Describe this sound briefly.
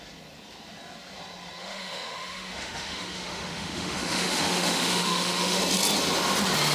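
Mitsubishi Lancer Evolution rally car's turbocharged four-cylinder engine at full throttle on a gravel stage, growing steadily louder as the car approaches, with gravel and tyre hiss rising as it nears.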